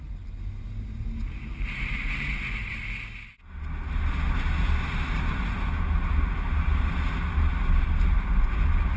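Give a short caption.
Wind buffeting and road noise from a car driving along a street, picked up by a camera mounted on the outside of the car.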